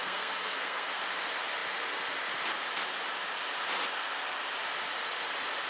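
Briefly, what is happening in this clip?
Steady cabin noise of a small single-engine high-wing airplane in cruise flight: the engine and propeller drone blended with wind rush, with a few short hisses.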